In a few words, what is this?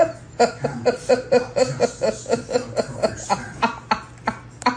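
laughter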